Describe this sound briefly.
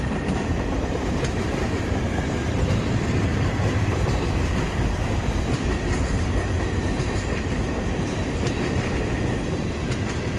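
Freight train cars rolling past at track speed: a steady, loud rumble of steel wheels on rail with clatter. Covered hopper cars go by.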